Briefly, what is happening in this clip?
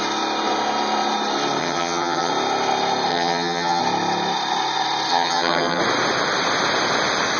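CNC-converted Sieg X3 milling machine running, its spindle and stepper-driven axes whining in several shifting tones as an end mill cuts a metal plate.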